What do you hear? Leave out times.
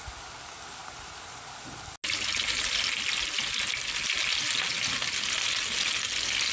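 Food frying in hot oil: burger patties sizzle softly in a stainless pan.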